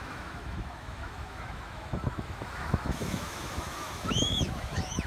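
Busy beach ambience: wind buffeting the microphone over breaking surf and a crowd of distant voices, with two short high-pitched squeals about four and five seconds in.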